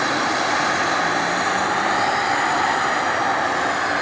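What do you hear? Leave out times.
A Boeing 737-400's CFM56-3 turbofan engines whining at taxi power as the jet rolls past, a loud steady jet whine over engine rush.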